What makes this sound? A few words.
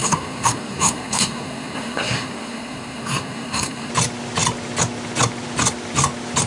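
scissors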